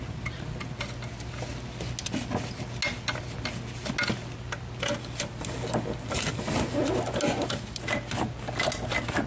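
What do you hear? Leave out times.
Hand ratchet clicking in short runs, with metal tool clatter, as the nut is run down on the alternator's positive output stud. A faint low hum runs underneath.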